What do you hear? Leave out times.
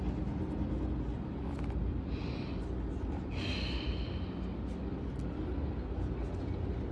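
A steady low rumble of background noise.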